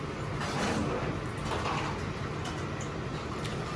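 Large stockpot of water at a rolling boil on a kitchen range, a steady rushing noise, with two soft splashes about one and two seconds in as chicken pieces are dropped into it.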